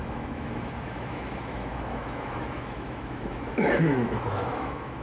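A person coughs once, about four seconds in, the sound falling in pitch as it fades, over a steady low background hum.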